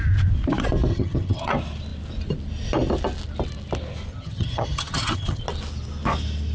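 A metal spoon scraping and knocking against an aluminium cooking pot as cooked rice is scooped out, a run of irregular sharp clinks and scrapes.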